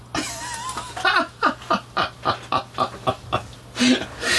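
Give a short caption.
A man laughing.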